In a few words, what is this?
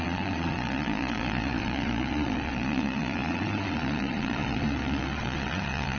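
tractor engine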